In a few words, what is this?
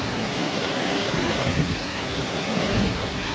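wind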